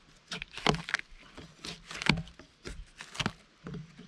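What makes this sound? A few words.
footsteps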